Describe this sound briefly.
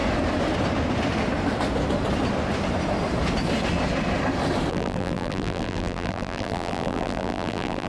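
Freight train cars, tall autorack cars among them, rolling past at close range: a steady rumble with rapid wheel clatter over the rail joints.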